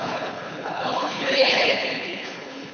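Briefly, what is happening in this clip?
A handball bouncing on a sports hall's wooden floor amid players' calls and shouts, echoing in the hall.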